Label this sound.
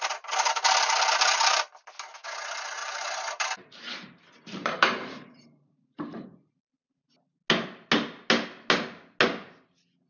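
file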